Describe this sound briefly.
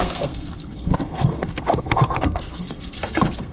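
A hooked bass splashing at the surface as it is lifted out of the water into a plastic fishing kayak, with a run of irregular knocks and clatter of rod and gear against the hull.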